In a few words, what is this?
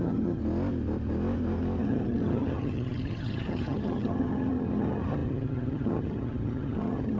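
ATV engine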